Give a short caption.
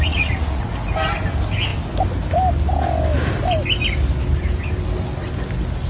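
Birds calling.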